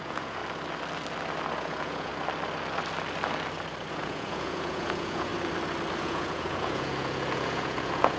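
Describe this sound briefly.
Volkswagen Golf hatchback driving slowly up a gravel driveway, engine running and tyres crunching; it swells.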